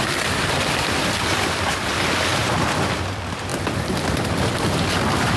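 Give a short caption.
Large banana leaves rustling and brushing against the undergrowth as they are carried through the forest, with footsteps on the leaf litter.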